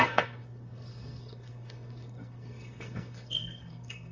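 A short, loud voice sound from one of the diners at the start, then faint clicks and small taps of eating at the table over a steady low hum.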